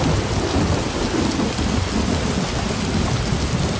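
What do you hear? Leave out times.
Steady heavy rain with thunder.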